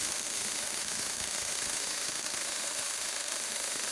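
Twin-hammer 3/4-inch drive air impact wrench (Hans 86110) hammering continuously against a bench torque tester, a steady rapid rattle, during a timed five-second torque run.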